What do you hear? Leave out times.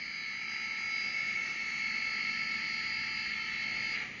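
The DCC sound decoder in an HO scale SD45T-2 model diesel locomotive plays a steady sound of several high tones through the model's small speaker.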